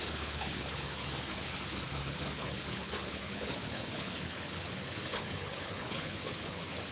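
Steady low engine rumble with a constant high-pitched whine over it, from a fire engine's pump feeding the hoses at a building fire, with scattered sharp cracks from the burning building.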